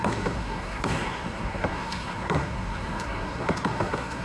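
A whiteboard marker tapping and stroking on a whiteboard: a handful of short, sharp ticks, the loudest about a quarter-second in, over a steady low hum.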